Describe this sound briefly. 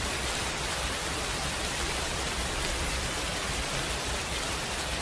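Heavy rain falling steadily, an even, unbroken wash of sound with no single drops or breaks standing out.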